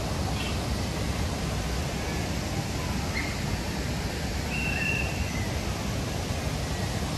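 Outdoor park ambience: a steady low background rumble with a few short bird chirps and whistles scattered through it, one whistle held for about half a second around the middle.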